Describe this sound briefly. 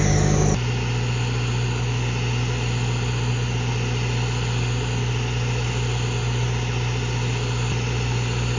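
Steady machine hum with a hiss during TIG welding of a cap pass on steel pipe, typical of a job-site welding rig running while the arc burns.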